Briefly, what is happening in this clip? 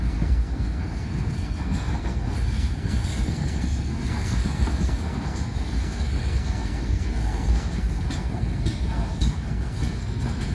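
Freight cars of a Norfolk Southern train (covered hoppers, refrigerated boxcars and boxcars) rolling steadily past. Steel wheels on rail make a continuous low rumble, with scattered clicks of wheels over rail joints.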